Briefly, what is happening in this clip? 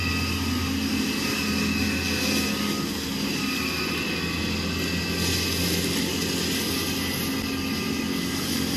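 Cat 299D3 XE compact track loader's diesel engine running hard with its HM418C mulcher head spinning.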